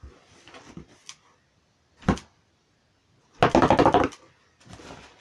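Cardboard box and its packing being handled as the contents are pulled out: light rustling, a sharp knock about two seconds in, then a loud rapid crackling rattle lasting under a second, past the middle.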